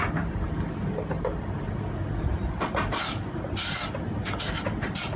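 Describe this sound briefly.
Wooden spoon stirring liquid in a stainless steel pot.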